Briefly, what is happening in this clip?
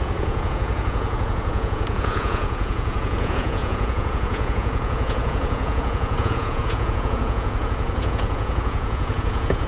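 Honda CB 300's single-cylinder four-stroke engine running steadily, idling for most of the time with no revving.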